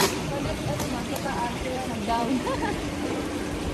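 Outdoor street ambience: faint voices of passers-by over a steady background hiss, with one sharp knock about a quarter-second in.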